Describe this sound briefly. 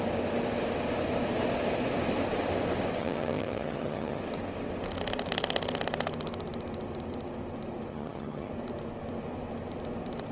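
Car engine and road noise heard from inside the cabin during a hot lap.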